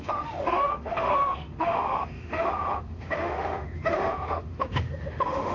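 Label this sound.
chicken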